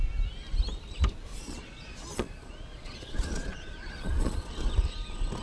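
Wild birds chirping and calling, with a few sharp knocks and a low rumble. A faint steady whine from about three and a half seconds in fits the RC rock crawler's brushed electric motor driving it up the rocks.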